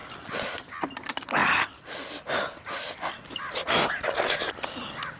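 Mouth sounds of someone eating mutton on the bone by hand: irregular slurps, sucks and breathy puffs as the meat and marrow are worked at, with one louder burst about one and a half seconds in.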